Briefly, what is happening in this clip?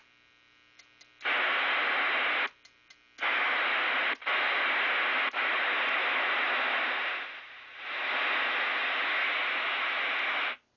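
Static hiss from the loudspeaker of a Johnson Messenger Two vacuum-tube CB radio, switched abruptly off and back on several times as the squelch control is worked, the squelch muting and opening the receiver noise.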